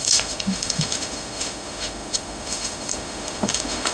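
Paper leaflets and thin card inserts being handled and leafed through: light rustles and small clicks, with one sharper click about a third of a second in.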